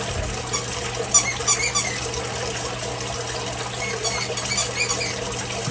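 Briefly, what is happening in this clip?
Wire whisk stirring a milk sauce in a stainless steel saucepan, the liquid swishing, with three spells of short high scratchy sounds as the wires scrape the pan. A steady low hum runs underneath.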